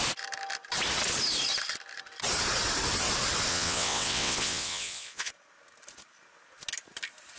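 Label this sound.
table saw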